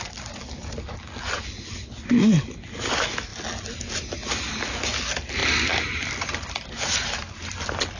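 Crunchy biting and chewing of a crispy fried chicken sandwich, with its paper wrapper crinkling in the hands. A short hummed 'mm' with a bending pitch about two seconds in is the loudest sound.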